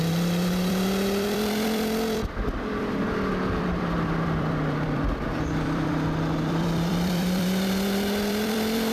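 Volvo V70R's turbocharged 2.5-litre five-cylinder engine under hard acceleration, its five-speed automatic in manual mode. The revs climb, drop abruptly about two seconds in, hold level for a few seconds, climb steadily again and fall sharply near the end, as at gear changes.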